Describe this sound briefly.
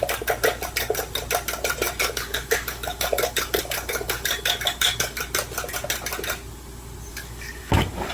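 A fork whisking eggs in a bowl.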